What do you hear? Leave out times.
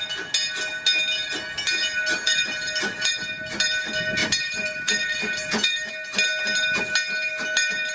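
Small Henschel 2-foot gauge steam locomotive running slowly past, with a steady high ringing tone throughout and a rapid run of clicks and clanks.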